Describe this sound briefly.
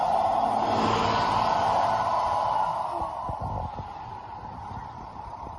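MaxxForce diesel engine of a day-cab semi tractor running as the truck drives up close.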